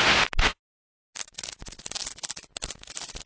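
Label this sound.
clicks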